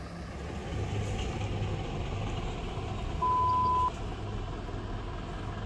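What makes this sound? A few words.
vehicle engine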